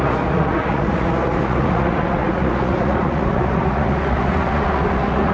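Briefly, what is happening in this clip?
Twin jet engines of an Airbus A330-300 at climb power just after takeoff: a loud, steady roar with pitched tones that slowly fall as the airliner climbs away.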